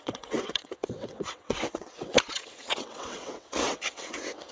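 A hiker's footsteps on a trail of old snow, dirt and dry fallen twigs: uneven steps of crunching and scuffing with sharp clicks and cracks among them.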